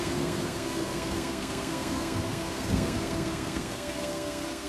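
Steady heavy rain with low rolling thunder rumbles, a louder swell about three seconds in, and a faint steady held tone underneath.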